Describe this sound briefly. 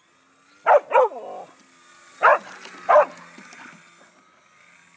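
A dog barking excitedly in short bursts.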